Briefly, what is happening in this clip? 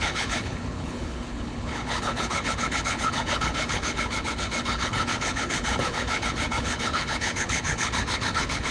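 Sandpaper on a straight leveling stick rubbed back and forth lengthwise over an electric guitar's metal frets, leveling the frets across the fretboard.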